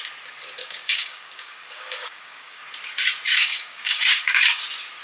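Small scissors snipping through folded paper a few times, then crisp crinkling and rustling of the paper as it is unfolded.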